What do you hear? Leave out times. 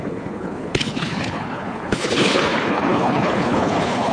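Shiny Star 'Deep Impact' 12-shot firework cake firing shot after shot.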